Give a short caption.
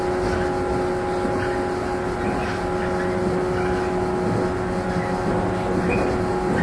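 Running noise inside a JR 115-series electric multiple unit motor car: a steady hum from the traction motors and gears under the floor over wheel and rail rumble, holding one pitch at a constant speed.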